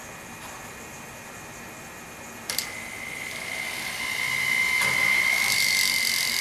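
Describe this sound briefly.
Flex shaft rotary tool drilling a small hole in thin sheet metal.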